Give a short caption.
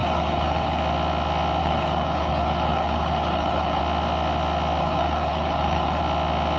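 Rooftop package air-conditioning unit running steadily: a continuous hum of the condenser fan and compressor, with air blowing through the condenser coil. The unit, just repaired, is running normally and cooling well.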